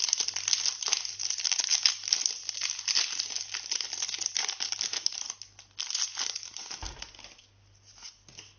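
Foil wrapper of a Pokémon TCG booster pack crinkling and tearing as it is opened by hand. The crackle is dense for about six seconds, then thins out to a few soft rustles near the end.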